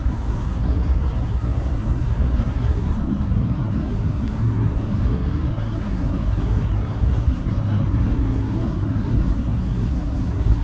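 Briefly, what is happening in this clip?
Steady outdoor background rumble of road traffic, with no single event standing out.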